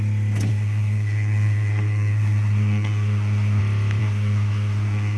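SolarMaax 10 marine watermaker running: a steady low hum from its boost pump and Clark pump, with a few faint ticks.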